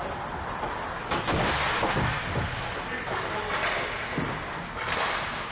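Ice hockey play in an indoor rink: skates scraping on the ice and sticks clacking, with a sharp crack and several heavy thuds about one and a half seconds in.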